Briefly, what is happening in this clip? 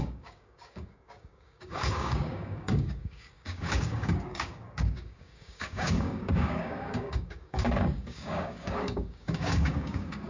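Wooden pull-out drawers on metal runners being pulled out and pushed shut again and again: a rolling slide noise broken by a dozen or so sharp wooden knocks as they hit their stops.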